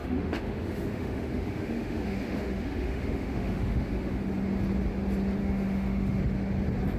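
Outdoor street ambience dominated by a steady low rumble of wind buffeting the microphone, with a low hum that comes in about two seconds in and stops shortly before the end.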